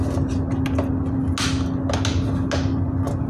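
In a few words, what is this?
lamp housing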